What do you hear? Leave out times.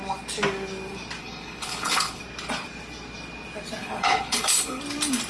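Wire whisk clinking and tapping against the sides of a glass measuring cup as a liquid cake-batter mixture is whisked, in irregular strokes.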